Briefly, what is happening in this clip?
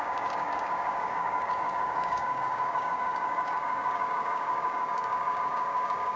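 Diesel engine sound from a Loksound DCC sound decoder running a generic US GM diesel sound project, played through the HO scale model locomotive's small speaker.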